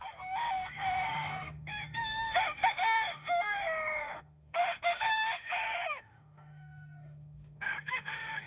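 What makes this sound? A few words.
rooster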